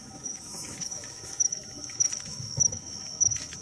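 Crickets chirping in a steady high trill, with a person's footsteps on sandy ground and brushing through leaves, about one step every half second in the second half.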